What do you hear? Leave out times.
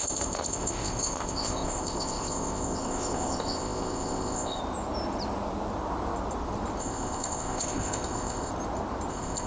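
Outdoor ambience: a steady hiss.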